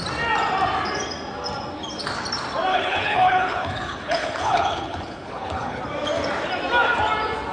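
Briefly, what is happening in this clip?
Echoing gymnasium sound of a basketball game: a basketball bouncing on the hardwood court in scattered thuds, mixed with distant shouts and voices of players and spectators carrying in the large hall.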